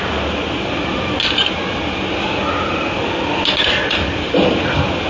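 Spoon clinking against a glass bowl and yogurt container while dolloping yogurt, a few sharp clinks in three small groups.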